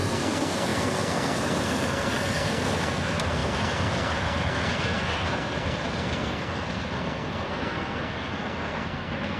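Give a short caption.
A BNSF double-stack container freight train rolling past close by: a steady, loud noise of steel wheels running over the rails.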